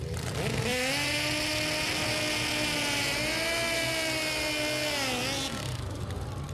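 Pro Stock drag motorcycle engine revved up and held at high revs during a burnout, spinning the rear tire, then dropping back to idle near the end.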